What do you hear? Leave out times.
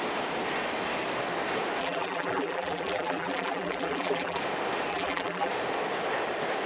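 New York City Subway train of stainless-steel cars running through an underground station, its wheels clattering steadily over the rails with a loud, continuous, echoing rumble.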